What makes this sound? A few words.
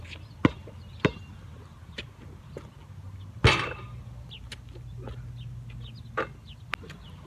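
basketball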